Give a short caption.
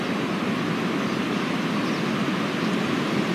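Wind blowing steadily through a conifer forest: an even rushing hiss of moving branches with a low rumble under it.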